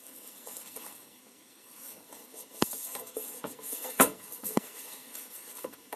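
Hands handling and turning over a rigid cardboard box, fingers rubbing and sliding over its surface, with three sharp taps on it, the loudest about two-thirds of the way in.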